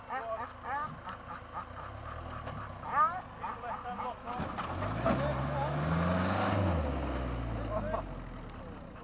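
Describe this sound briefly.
A stuck Series Land Rover's engine running with a low rumble.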